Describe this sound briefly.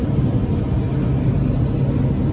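Steady low rumble and hum inside the cabin of an Airbus A350-900 on the ground, its Rolls-Royce Trent XWB engines running at low power along with the cabin air system. The level holds even throughout, without the rising swell of a takeoff roll.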